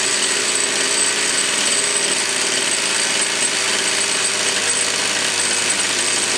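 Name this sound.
model engine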